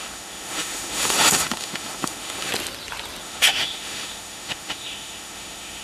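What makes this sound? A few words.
handling noise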